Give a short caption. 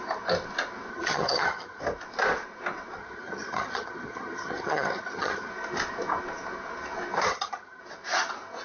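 Plastic casing of an LCD TV being prised apart with a plastic pry tool: irregular clicks, creaks and scraping as the snap-in clips along the edge are worked loose.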